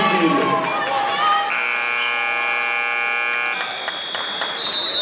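Gym scoreboard buzzer sounding for about two seconds to stop a wrestling bout, followed by two shorter, higher-pitched steady tones, over crowd noise and voices.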